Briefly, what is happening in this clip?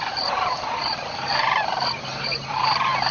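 A flock of sandhill cranes calling, with many overlapping calls forming a steady chorus.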